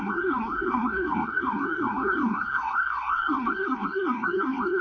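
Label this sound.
siren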